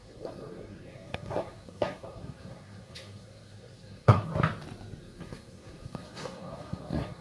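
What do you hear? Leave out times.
Kitchen handling sounds: scattered knocks and clinks of a spoon, a tin and dishes on a counter.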